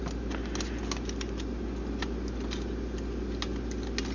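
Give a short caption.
Small, irregular metallic clicks and ticks as the sheet-metal top plate of a car CD changer mechanism is worked loose by hand, over a steady low hum.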